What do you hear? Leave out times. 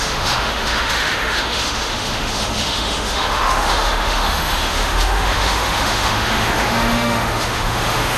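City road traffic: a steady rumble of cars driving on a snow-covered road.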